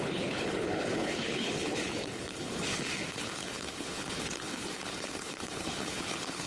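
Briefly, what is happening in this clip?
Steady rain falling.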